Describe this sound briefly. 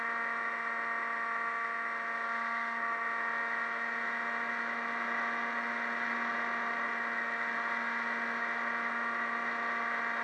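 Motor and propeller of a radio-controlled model plane running at a steady, even pitch in flight.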